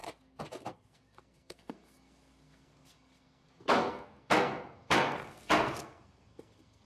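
A few light knocks and taps, then four loud bangs, evenly spaced a little over half a second apart, each ringing briefly.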